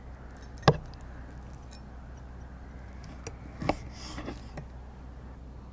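Steak knife and fork cutting steak on a wooden board. There is a sharp click about half a second in, the loudest sound, then several lighter clicks and a short scrape a little past the middle as the blade and tines meet the board.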